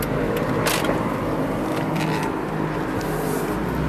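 Mercedes-Benz S63 AMG's 6.2-litre V8 heard from inside the cabin, running steadily under road noise, then its note starting to climb near the end as the car is put under hard acceleration.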